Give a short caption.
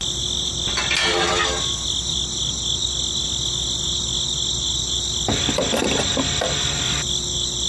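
Small DC motor pump of a homemade toy fuel dispenser running with a steady high whirring buzz while it fills a miniature tanker through a hose nozzle. After a cut the sound drops to a quieter steady high whine, broken by a few sharp clicks.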